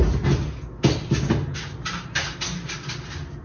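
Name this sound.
knocking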